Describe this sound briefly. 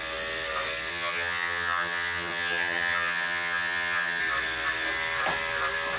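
Electric dog grooming clipper fitted with a #10 blade, running steadily as it shaves a cocker spaniel's leg, with a few brief knocks as the blade and hands move.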